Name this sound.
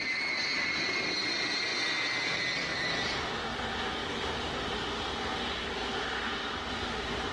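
jet engine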